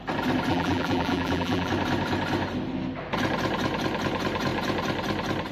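Automatic flat wire cutting, stripping and crimping machine running as flat ribbon cable is fed into it: a loud, fast, rhythmic mechanical clatter in two runs, with a short break about three seconds in.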